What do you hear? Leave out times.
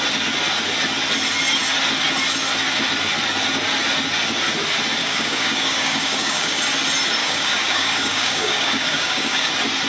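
Sawmill band saw running and cutting wood: a steady motor hum and blade noise.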